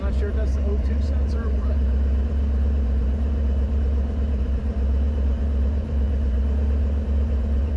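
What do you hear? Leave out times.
Chevrolet Camaro 50th Anniversary engine idling steadily, heard from inside the cabin.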